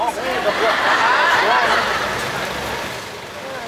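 Several voices overlapping in indistinct chatter, swelling about a second in and fading toward the end.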